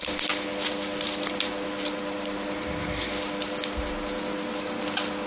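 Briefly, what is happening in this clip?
Crinkling and rustling of plastic packaging film and bag being handled and opened.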